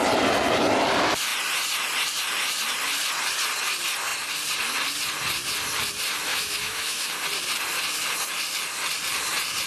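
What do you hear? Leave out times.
Oxy-fuel cutting torch working on the steel of an excavator bucket ear.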